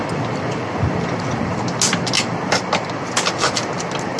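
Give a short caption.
A plastic vacuum-sealed meat pack being peeled open by hand.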